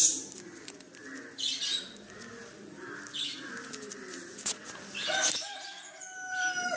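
Birds calling in the background, ending in one longer held call about five and a half seconds in.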